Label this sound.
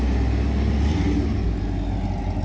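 car engine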